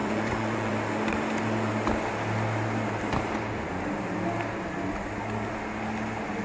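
A steady low mechanical hum, one low note with another an octave above, under an even noisy wash, with a few faint ticks scattered through it.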